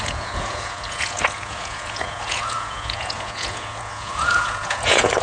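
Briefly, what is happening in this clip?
Fingers mixing rice and dal on a plate: faint soft squishes and light clicks.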